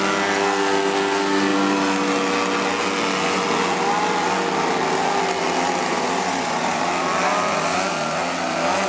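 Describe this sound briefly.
Many large radio-controlled aerobatic airplanes hovering nose-up at once, their engines and propellers running together steadily, with many pitches wavering up and down as the throttles are worked to hold the hover.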